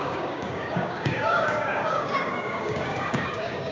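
Shouted calls from the players and bench echoing in a large indoor football hall, with a few sharp thuds of the ball being kicked on artificial turf.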